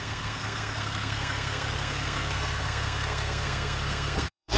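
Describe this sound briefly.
Pickup truck's engine drawing closer and growing steadily louder. After an abrupt cut, a U17 mini excavator's engine runs loud and steady while its blade pushes dirt.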